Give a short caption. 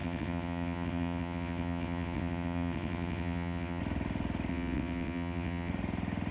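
Engine running steadily at constant speed.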